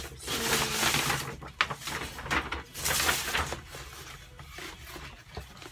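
Paper shopping bag rustling and crinkling as things are taken out, with knocks and scrapes from a cardboard shoebox being handled. The rustling comes in two spells in the first half and is fainter afterwards.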